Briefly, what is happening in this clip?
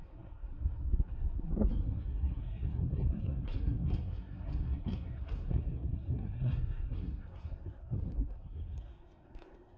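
Cargo straps and gear being handled beside a loaded flatbed trailer: scattered clicks, knocks and creaks over a steady low rumble.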